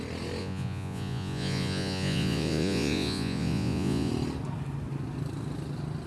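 Street traffic: a motorbike engine passes close by, swelling between about one and a half and four and a half seconds in, then fading back to a steady low engine hum.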